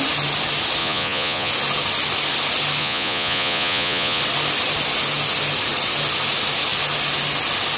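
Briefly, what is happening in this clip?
A machine running steadily: a continuous hiss with a low hum underneath that fades in and out.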